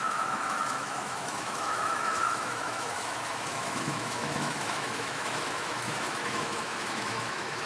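H0-scale model trains running on the layout: a steady rolling hiss of wheels on track, with a faint motor whine that comes and goes.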